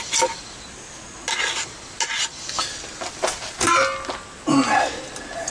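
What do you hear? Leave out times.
Scattered clinks, taps and scrapes of a knife and small metal containers being handled on a wooden table, a few of them ringing briefly like struck metal.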